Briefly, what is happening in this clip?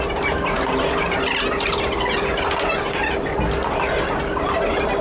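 Table tennis rally: the ball clicking off paddles and the table at an irregular pace, with short squeaks from sneakers on the floor, over a steady hum.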